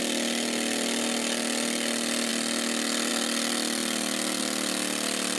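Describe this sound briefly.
Garden pulling tractor engine running hard at steady high revs while pulling the sled.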